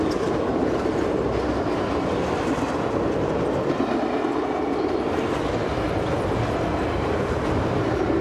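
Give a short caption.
Passenger train cars rolling past at speed, with a steady rumble and wheels clacking over the rails.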